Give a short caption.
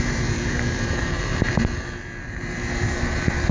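A steady low mechanical hum with scattered light clicks and knocks.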